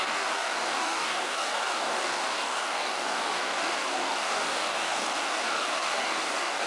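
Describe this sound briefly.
Ogawa Falls, a waterfall falling in thin streams down a cliff into a plunge pool: a steady, even rush of falling and splashing water.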